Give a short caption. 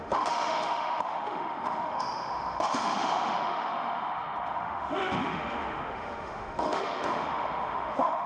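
Racquetball rally.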